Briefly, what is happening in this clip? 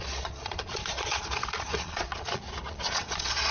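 Clear plastic blister of a carded Hot Wheels toy car being pressed in and torn away from its cardboard backing: dense crinkling and crackling with sharp snaps throughout.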